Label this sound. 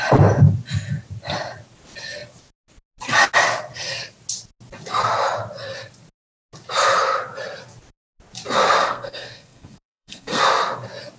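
breathing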